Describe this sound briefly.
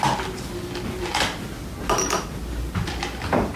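Mike and Ike candies clicking and rattling against a clear plastic cup as a hand digs through them, in scattered short clatters.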